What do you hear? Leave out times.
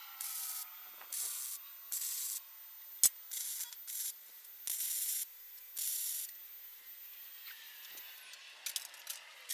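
MIG welder laying short tack welds on 1x1 square steel tubing.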